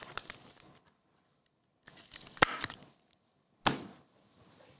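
Trading cards and plastic card holders being handled: short spells of rustling and sliding, with a sharp click a little before four seconds in.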